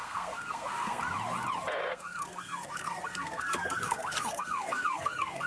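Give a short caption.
Several police sirens sounding at once, mostly in fast yelp mode with quick overlapping up-and-down sweeps, while a slower wail rises and falls through it.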